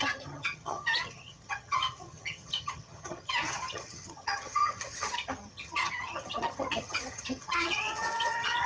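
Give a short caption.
Chickens clucking: scattered short clucks and chirps.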